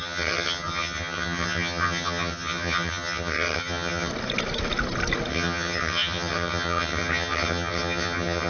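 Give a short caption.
Small stream of water trickling over rocks into a stone bird bath pool, with steady fine dripping and tiny splashes.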